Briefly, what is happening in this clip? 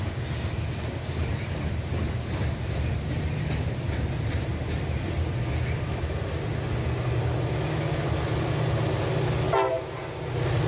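Freight hopper cars rolling past with a steady rumble and regular wheel clicks over the rail joints.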